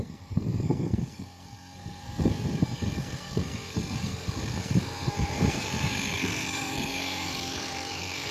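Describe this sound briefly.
Small petrol engine of a motorised backpack sprayer running steadily at a constant speed, with a broad hiss of air and spray.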